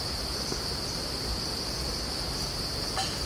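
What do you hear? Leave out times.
Insects chirring in one steady, unbroken high drone, with a few faint ticks.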